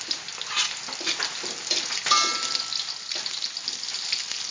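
Sliced chilies, shallots and garlic sizzling in hot oil in a wok while a spatula stirs, clicking and scraping against the pan. A brief metallic ring from the wok about two seconds in is the loudest moment.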